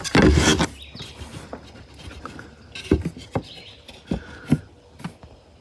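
Handling noise from a camera being moved over a ballistic gel block: a loud rubbing, knocking burst in the first second, then a few soft clicks and knocks. Faint bird calls sound in the background.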